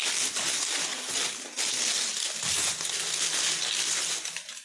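Leafy ivy stems rustling as they are handled and woven into a wreath ring: a faint string of irregular leafy crinkles and rustles.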